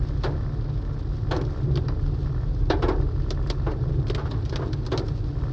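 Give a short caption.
Rain hitting a moving car's windshield and body, heard from inside the cabin over a steady low rumble of road noise.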